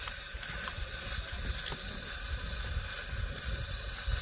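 Outdoor background noise: a steady hiss over an uneven low rumble, with a few faint clicks.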